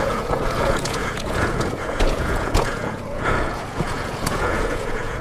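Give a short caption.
Alta Redshift MXR electric dirt bike ridden over rough, rocky trail: tyres, suspension and chassis rattling and knocking over the rocks.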